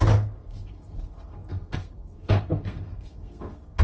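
Two thumps, about two seconds apart, of doors or cupboards being shut. One of them is a wooden interior door closing.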